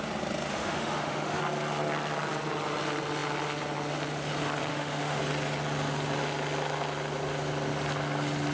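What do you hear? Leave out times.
BK 117 B2 air-rescue helicopter lifting off and climbing away, its twin turboshaft engines at full power. The rotor beats steadily over the turbine whine.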